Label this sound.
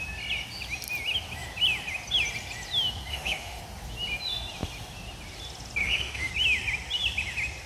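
bird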